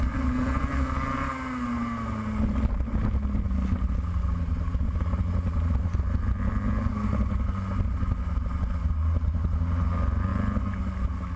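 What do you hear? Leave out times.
Racing kart engine heard onboard at high revs, its pitch climbing on the straights and dropping into the corners several times over.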